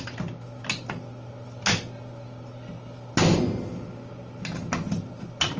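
Steel AK-47 bolt carrier and receiver clicking as the carrier is fitted back onto the receiver rails, bolt ears dropping into the receiver cutouts. One loud metallic clank about three seconds in rings briefly, with lighter clicks before and after.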